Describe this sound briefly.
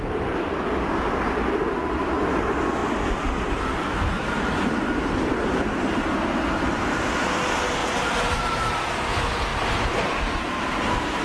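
Boeing 737-800's CFM56-7B turbofan engines at takeoff thrust during the takeoff roll and climb-out.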